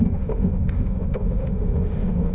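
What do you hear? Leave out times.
Steady wind rumble on the microphone of a camera riding on a cyclocross bike during a race over rough off-road ground, with frequent small knocks and rattles from the bike.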